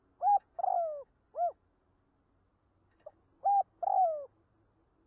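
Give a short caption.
Spotted dove cooing its flock call.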